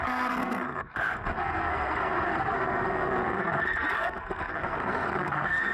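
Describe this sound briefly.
Radio-controlled buggy motor and drivetrain whining, its pitch rising and falling over and over as the cars speed up and slow down, over a steady rumble of tyres and gears on pavement.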